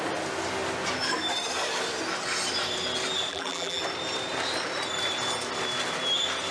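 Hitachi demolition excavators tearing down a brick building: engines running under load, with a high-pitched metal screech through the middle part and the crackle and clatter of breaking, falling masonry.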